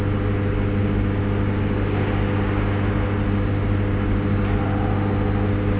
Inside an exhibition hall of the Hejens Ceramic Museum. The humming of the electricity and in the distance some voices out of the close by office in the silence of the hall.
This recording is part of the intermedia sound art exhibition project - sonic states
soundmap nrw - sonic states, social ambiences, art places and topographic field recordings
Düsseldorf, Germany, 19 November 2012, 11:30